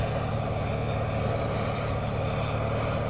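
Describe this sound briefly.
John Deere 8R tractor's six-cylinder diesel engine running steadily under load while it pulls a tillage implement through the ground, a constant low drone.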